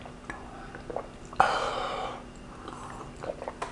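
A person swallowing a drink from a glass close to the microphone, with small mouth and throat clicks, then a loud breathy exhale of relief about one and a half seconds in and a softer breath near the end.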